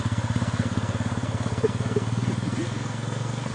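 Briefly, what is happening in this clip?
A small motorcycle engine runs as the bike rides off through floodwater covering the road, its wheels swishing through the water.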